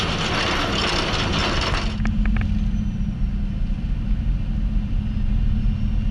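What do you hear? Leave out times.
Snow-plow truck pushing through a blizzard, heard from a camera mounted outside the cab: a loud, dense rush of wind and blowing snow hitting the microphone over the truck's running.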